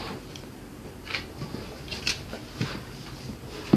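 Dog and kitten play-fighting on a hard floor: a few brief, soft scuffs and rustles, with a dull thump near the end.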